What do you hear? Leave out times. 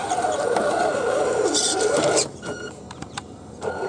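Electric motor and gears of a 1/10-scale RC 4x4 truck whining as it drives through mud, the pitch rising and falling with the throttle.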